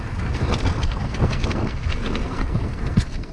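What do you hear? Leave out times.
Wind buffeting a helmet-mounted action camera's microphone while riding a mountain bike, with frequent sharp clicks and rattles from the bike jolting over rough, rocky trail.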